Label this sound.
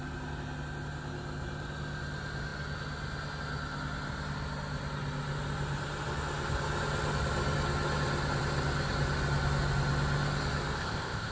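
truck engine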